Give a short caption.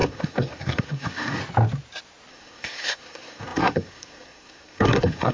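Wooden hive frames and boards being lifted, set down and scraped inside a wooden beehive: irregular wood-on-wood knocks and rubbing.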